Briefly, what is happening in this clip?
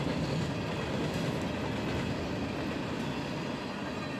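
Open-top coal cars of a freight train rolling past, steel wheels running on the rails with a loud, steady rumble.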